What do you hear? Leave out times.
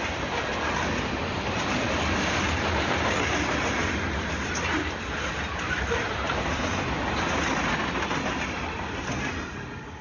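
Freight cars of a Norfolk Southern mixed freight train rolling past, a steady rumble and rattle with wheels clicking over the rail joints.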